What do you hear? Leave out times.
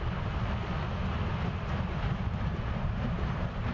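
Case IH 115C tractor running under load while pulling a Welger AP530 small square baler through the hay, the engine and the baler working steadily.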